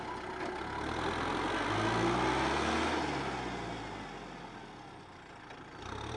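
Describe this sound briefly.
Kubota M6040 tractor's four-cylinder diesel engine running as it tills a field with a rotary tiller, fading and swelling as the tractor moves away and back.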